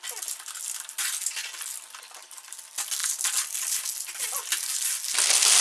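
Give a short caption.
Clear cellophane wrap being picked at and peeled off a cardboard tea box.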